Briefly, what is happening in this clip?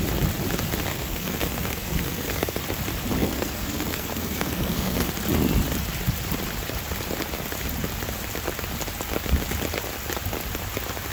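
Steady rain falling, with a long roll of thunder.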